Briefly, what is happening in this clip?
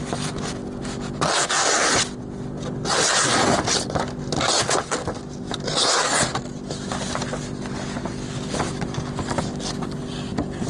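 Paper being sliced by the blade of an EL01KH liner lock folding knife: a string of rustling, tearing cuts with short pauses between them.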